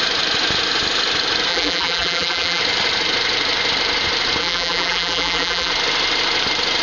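Car engine idling steadily, an even running noise with a faint steady high whine over it.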